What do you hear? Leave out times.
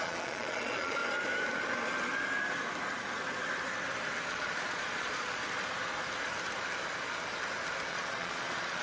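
O-gauge model train running around the layout.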